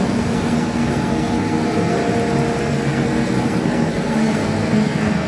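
Rotary milking parlour machinery running, a steady mechanical hum of the milking equipment and turning platform with milking units attached to the cows.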